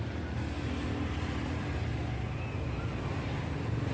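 Motor vehicle engine running close by, with a steady low hum that grows louder near the end as the vehicle passes.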